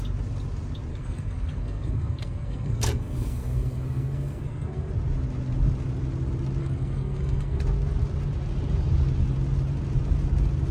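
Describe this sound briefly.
Car interior noise while driving on wet roads: a steady low road and engine rumble.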